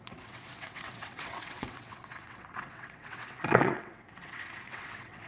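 Thin plastic produce sleeve crinkling and rustling as a bunch of scallions is handled, with one louder, brief rustle near the fourth second.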